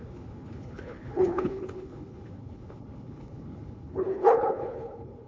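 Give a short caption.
Dogs barking in short bouts.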